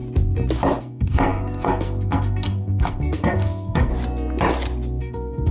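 Chef's knife chopping garlic cloves on a wooden cutting board: a series of sharp knife strikes, roughly two a second.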